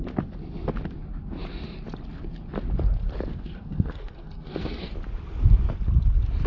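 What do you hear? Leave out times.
Footsteps and shoe scuffs on bare sandstone rock during a walk, with irregular low rumbling buffets on the microphone.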